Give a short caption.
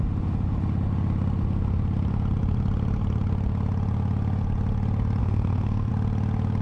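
Harley-Davidson V-twin motorcycle engine running steadily.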